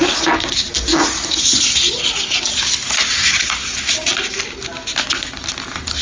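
A sheet of thin origami folding paper being folded by hand: soft rustling with many short, irregular crisp crackles as the folds are pressed and creased.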